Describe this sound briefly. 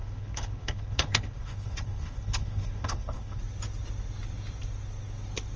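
Screwdriver tightening the CPU cooler's screws into a PC motherboard: scattered small metallic clicks and taps of the bit, screws and metal frame, a few sharper than the rest, over a steady low hum.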